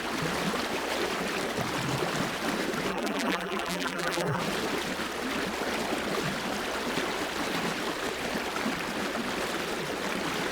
river Drava, Loka - stone, water, murmur
13 December 2015, 13:47